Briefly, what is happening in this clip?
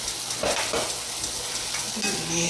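Sliced mushrooms sizzling in a copper-coloured frying pan as a spatula stirs them, with several sharp knocks and scrapes of the spatula against the pan.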